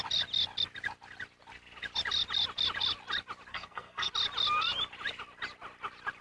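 Black terns calling at the nest: runs of quick, sharp, high calls, several a second, coming in three main bursts, with a few short rising notes later on.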